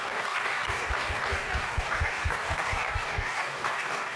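Audience applauding, starting all at once and holding steady. A run of low thumps, about five a second, sounds from about a second in to about three and a half seconds.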